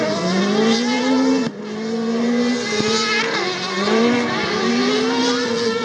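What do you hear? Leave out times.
Several autocross race cars' engines revving hard on the circuit, their overlapping pitches climbing and dropping as the drivers accelerate and shift.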